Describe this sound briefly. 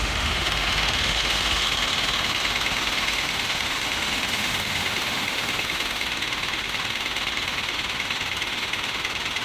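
Scania R560's V8 diesel engine idling steadily.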